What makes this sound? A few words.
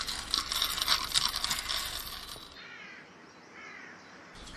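chain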